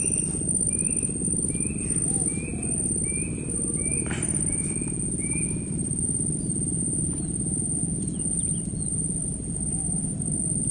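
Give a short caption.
An insect chorus keeps up a steady, very high-pitched drone.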